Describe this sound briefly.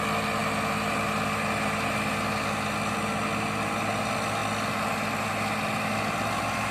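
Sonalika diesel tractor engines running hard while pulling a mud-stuck loaded trolley.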